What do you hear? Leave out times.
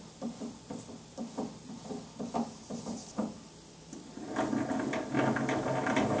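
Restored benchtop horizontal milling machine's table being moved by hand with its feed handwheel: irregular light clicks of the feed screw and slides.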